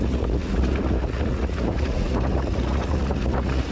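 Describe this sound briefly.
Wind rushing over the microphone of a camera riding along on a mountain bike going down a trail, with the bike rattling and knocking over rough ground throughout.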